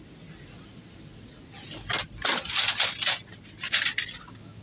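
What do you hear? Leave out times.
Metal wire barbecue grilling baskets clinking and jangling against each other as they are handled on the shelf. The clinks come in a few short clusters.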